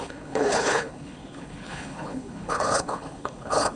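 Large tailor's shears cutting through shirt cloth on a table: a longer cut about half a second in, then two short cuts near the end.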